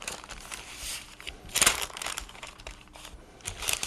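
Parchment paper rustling and crinkling in short, uneven bursts as it is lifted and folded to roll up a chicken meatloaf, the loudest crinkle just under two seconds in.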